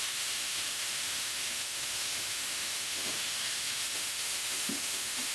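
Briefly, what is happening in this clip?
Pork and vegetables sizzling steadily in a frying pan as they are stir-fried, with faint clicks of long cooking chopsticks stirring against the pan now and then.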